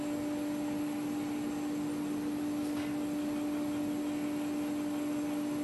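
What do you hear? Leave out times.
Automatic twist brush machine running: a steady, loud motor hum and whir while the brush is spun in the machine, with a few sharp mechanical clicks.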